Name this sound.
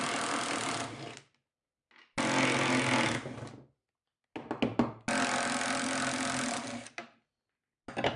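impact driver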